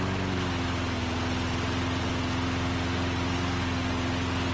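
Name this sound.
lawn mower engine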